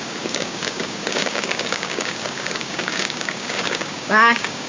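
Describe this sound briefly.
A shiny plastic snack bag crinkling faintly in the hands, in scattered small rustles.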